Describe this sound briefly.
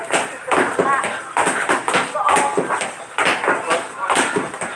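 Feet stepping and landing on a hard floor during a fast bodyweight workout.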